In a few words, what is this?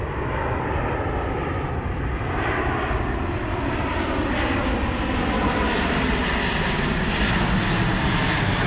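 jet airliner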